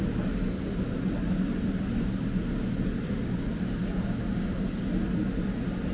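Berlin S-Bahn class 481 electric train standing at a platform with its doors open, giving off a steady low hum.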